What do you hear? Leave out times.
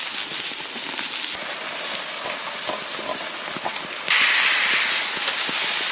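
Backstrap sizzling on a hot barbecue plate over a campfire: a steady hiss with scattered crackles and pops.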